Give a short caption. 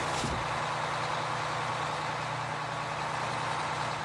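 Bus engine running steadily.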